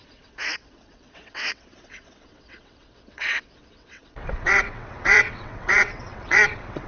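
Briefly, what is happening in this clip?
Ducks quacking.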